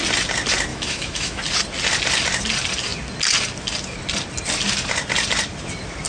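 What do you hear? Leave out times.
Outdoor background hiss with a few sharp clicks from camera shutters.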